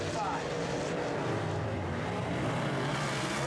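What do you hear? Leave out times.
Several dirt late model race cars running hard around a dirt oval, their V8 engines rising and falling in pitch as they power through the turns and pass by.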